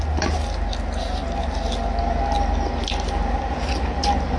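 Close-up eating sounds of stir-fried instant noodles with cabbage: wet chewing and slurping of noodles, with a few sharp clicks, over a steady low hum.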